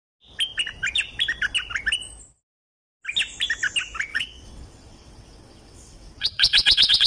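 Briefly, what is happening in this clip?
Caged bulbul (nok dok taeng decoy bird) singing.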